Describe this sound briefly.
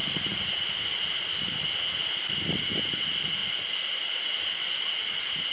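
A chorus of spring cicadas calling as one continuous high buzz, with low rumbles of wind on the microphone.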